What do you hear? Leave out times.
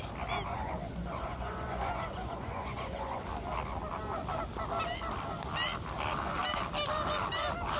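A flock of greater flamingos calling.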